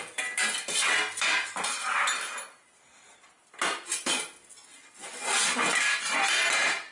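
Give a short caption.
Steel armour plates clinking, clattering and scraping against each other and the metal bench as they are handled.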